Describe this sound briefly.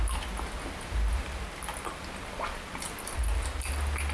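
Close-miked ASMR chewing of spicy boneless chicken feet and meatballs in thick sauce: irregular soft mouth clicks and smacks, with chopsticks picking through the saucy food.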